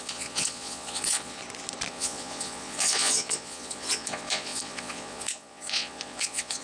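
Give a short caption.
Scattered light clicks and taps of small 3D-printed plastic parts being handled and pinned together with a length of filament, with a few short scraping rustles, over a steady faint hum.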